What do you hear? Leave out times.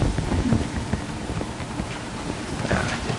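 Handling noise from a microphone stand being adjusted: scattered quiet knocks and clicks from the stand's clamp and shaft, picked up by the microphone mounted on it.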